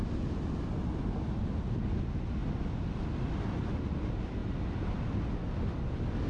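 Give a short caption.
Steady wind noise on the microphone of a car-mounted action camera, mixed with road and tyre noise from the car driving.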